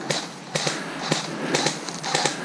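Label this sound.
footsteps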